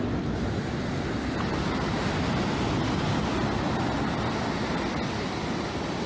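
Ocean surf breaking and washing up a sandy beach: a steady rush of waves that swells a little about two and a half seconds in.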